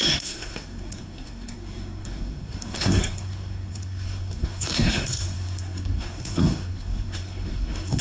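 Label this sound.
ceiling fan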